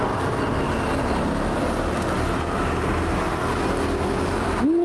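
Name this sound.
traffic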